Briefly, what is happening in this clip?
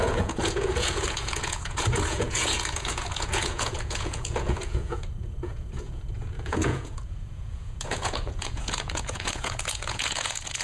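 Crinkling of torn foil booster-pack wrappers and plastic figure packaging being handled.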